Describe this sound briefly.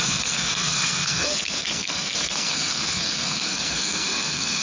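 A thin slice of beef frying in oil in a small camping pot over an alcohol stove: steady sizzling.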